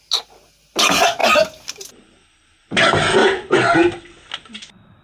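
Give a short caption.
A person coughing hard after gulping down a glass of turmeric juice.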